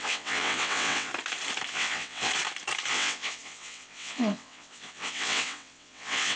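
Paper and an envelope crinkling and rustling in bursts as a piece of mail is handled and opened, with a brief hum-like voice sound near the middle.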